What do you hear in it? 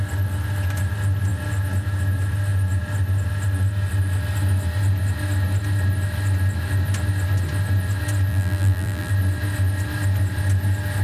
pump steady
field-recording in stereo of a medium waterpump working at a rather small pace